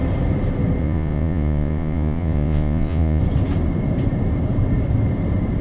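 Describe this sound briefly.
Light rail tram running, heard from inside the car: a steady low rumble with a faint high whine and a few faint clicks.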